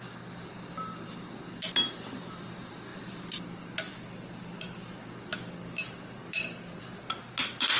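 Chopsticks tapping and clinking against a glass storage jar as shredded carrot is packed in, a scattering of sharp taps. Near the end come the loudest clicks, the plastic clips of the jar's snap-lock lid being pressed shut.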